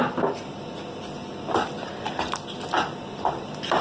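Thick chickpea curry (chole masala) bubbling in a pan, with bubbles bursting in irregular plops about seven times, the loudest right at the start.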